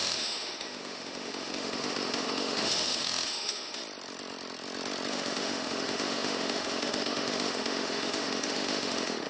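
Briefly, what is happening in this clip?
Craftsman string trimmer's small two-stroke engine running on its own after a fuel-line repair.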